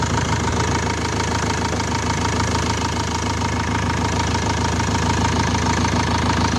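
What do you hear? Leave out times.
Four-cylinder common-rail diesel engine of a Peugeot Boxer van idling steadily, with a fast, even injector clatter and a steady whine over a low hum.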